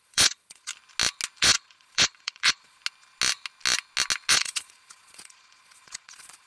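A chisel chopping by hand into a small wooden block to cut a shallow mortise: about a dozen sharp, irregular clicks and taps as the edge is pressed and struck into the wood. They stop about four and a half seconds in.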